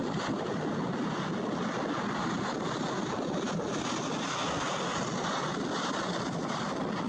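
Boeing 787-9 jet engines running at low taxi thrust, a steady even noise with no distinct whine or change, with wind on the microphone.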